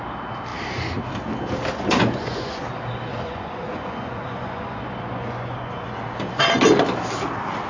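Steady background noise, then about seven seconds in a sudden, louder metallic clatter as the door of an old 1978 Plymouth Trail Duster truck is opened.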